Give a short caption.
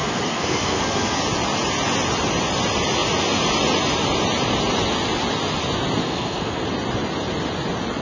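Steady rush of breaking surf, with wind on the microphone.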